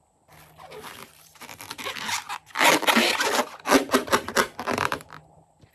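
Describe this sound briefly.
Hands squeezing and rubbing a latex balloon.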